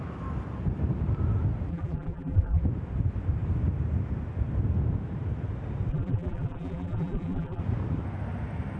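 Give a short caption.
EMD SD45 diesel locomotive's 20-cylinder two-stroke engine idling with a steady low rumble, with wind buffeting the microphone.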